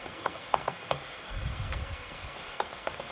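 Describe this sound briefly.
Dell XPS 15 2-in-1 (9575) laptop cooling fans running with a steady whoosh, spun up under video-editing load. Several sharp clicks and a couple of low thumps sound over it.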